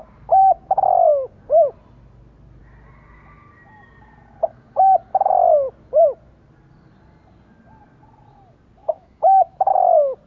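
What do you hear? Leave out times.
A caged male spotted dove cooing.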